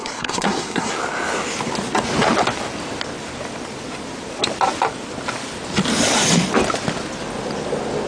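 Scattered light clicks and taps of a plastic Lego minifigure being handled between fingers and set down on a desk, with a few of them close together about four and a half seconds in.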